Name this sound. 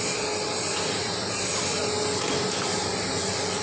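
pipe bender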